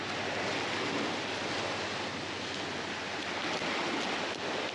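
Small waves washing in and out on a sandy beach, a steady rush of surf, with a few short sharp ticks in the second half.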